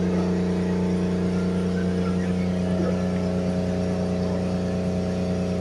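A steady hum of several held low tones, with the higher tones shifting about three seconds in.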